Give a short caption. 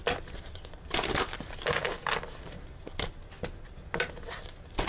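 A deck of oracle cards being shuffled by hand: a continuous run of quick flicks and slaps of card against card.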